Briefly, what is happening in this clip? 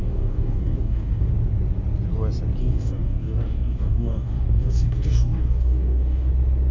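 Steady low rumble of a car driving, engine and road noise heard from inside the cabin.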